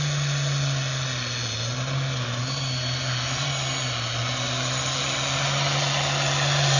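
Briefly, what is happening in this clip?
Super farm class pulling tractor's diesel engine at full throttle, dragging a weight-transfer sled.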